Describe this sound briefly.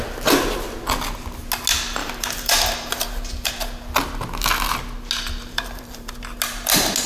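Gear being handled: rustling and tearing sounds of fabric straps on a tactical vest and a cloth forearm wrap.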